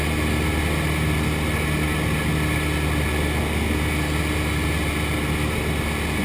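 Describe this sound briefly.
Cessna 172's piston engine and propeller droning steadily, heard inside the cockpit, with an even, unchanging pitch.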